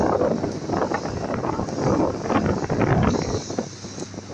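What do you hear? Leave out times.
Wind buffeting the phone's microphone aboard a motorboat running at speed, over the rush of water and spray along the hull.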